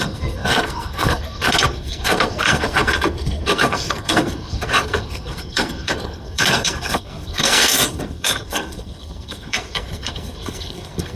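Steel window bar knocking and clinking against a hand bending jig and the steel table top as it is bent with a lever and handled, in irregular taps. Two longer scrapes of metal dragging on metal come a little after halfway.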